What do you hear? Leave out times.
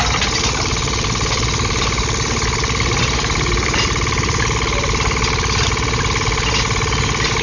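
Small diesel-style engine running steadily, with a low rumble and a steady whine, driving a miniature belt-driven sugarcane juicer.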